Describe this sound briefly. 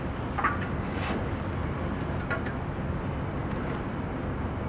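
A few sharp knocks and clicks from a glued wooden strip and a glue tube being handled on a concrete floor.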